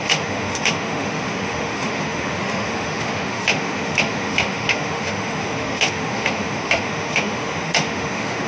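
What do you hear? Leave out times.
Kitchen knife chopping on a wooden cutting board.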